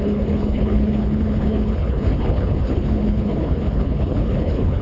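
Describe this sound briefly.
BMW 320/6's straight-six engine heard from inside the cabin, accelerating hard out of a bend.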